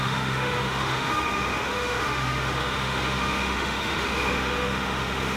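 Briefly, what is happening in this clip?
Kubota Super 110A tractor's diesel engine running steadily while pulling a rotary tiller through a muddy field.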